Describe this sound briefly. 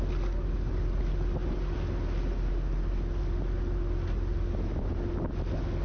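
Dive boat running under way: a steady engine drone with a constant hum, water rushing in the churning wake, and wind buffeting the microphone.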